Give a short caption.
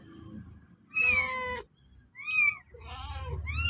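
A very young kitten mewing over and over.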